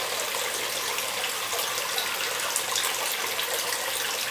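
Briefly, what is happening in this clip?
Small running water trickling steadily, with many tiny splashes.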